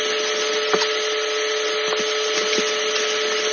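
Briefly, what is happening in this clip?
A steady room hum with a constant tone and a light hiss, broken by a handful of short knocks and creaks from a person's hands and knees on a hardwood floor during push-ups.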